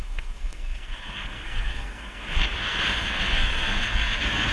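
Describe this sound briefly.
Wind buffeting the microphone of a helmet-mounted GoPro on a mountain bike descending a dirt trail, with a low rumble.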